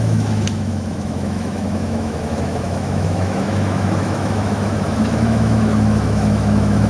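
A vehicle engine running steadily as a low hum under a wash of noise. It eases off in the middle and picks up again about two-thirds of the way through, while the off-road Lada Niva sits stuck deep in a pond.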